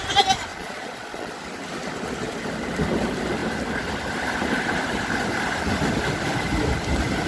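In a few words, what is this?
hail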